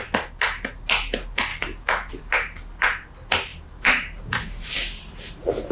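Sharp, rhythmic slaps of a masseuse's hands striking a client's back in percussive massage. There are about fourteen strikes, roughly four a second at first, spacing out around three seconds in, then they stop and softer hand sounds follow.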